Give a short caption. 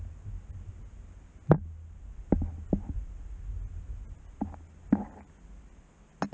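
A camera being lowered down a stone air shaft, bumping against the rock walls.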